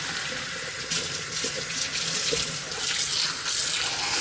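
Kitchen faucet running steadily into a bucket, the stream splashing on wet sandpaper and dish soap as the bucket fills with soapy water.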